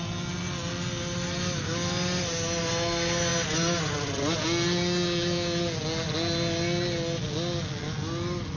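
Small pee-wee dirt bike engine held at high revs as the bike rides past. The pitch drops and climbs back about halfway through as the throttle is eased and opened again, then dips briefly a few more times near the end.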